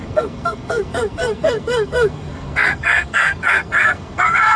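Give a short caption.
A man imitating poultry with his voice: a quick run of short warbling notes.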